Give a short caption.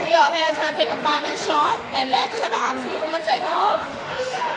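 Women talking and chattering close to the microphone, voices overlapping.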